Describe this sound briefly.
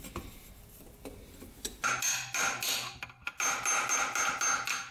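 Hand tools working metal parts of a rusty motorcycle engine case: a few faint metal clicks.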